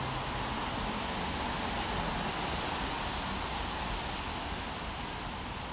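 Steady outdoor background noise: an even hiss with no distinct events, easing a little near the end.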